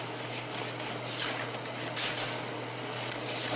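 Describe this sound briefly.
Shovels scraping and tossing sand on a road, short scrapes and knocks.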